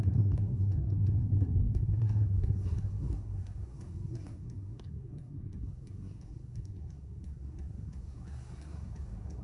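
Car interior road and engine rumble, heard from inside the cabin, that drops away about three or four seconds in as the car slows at red traffic lights, leaving a quieter low hum with faint, regular ticks.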